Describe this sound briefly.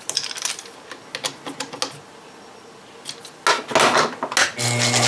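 Metal clicks, taps and scrapes of a tool working the jaws of a small four-jaw independent chuck as a part is locked down.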